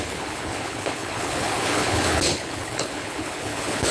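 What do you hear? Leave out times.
Two-man hand forging of a red-hot steel bar cut from an excavator breaker chisel.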